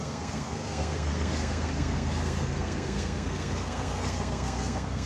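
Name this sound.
engine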